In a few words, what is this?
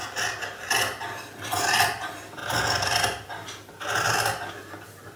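scissors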